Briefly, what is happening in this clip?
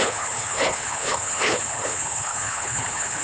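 Muddy floodwater rushing and churning.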